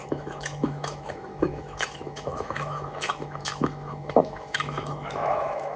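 Close-up chewing of crispy battered fish: wet chewing with frequent crisp crunches of the batter, over a low steady hum. A short soft rush of noise comes near the end.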